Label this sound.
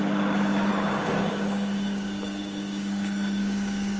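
lathe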